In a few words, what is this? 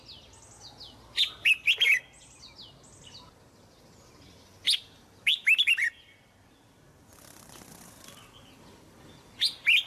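bulbul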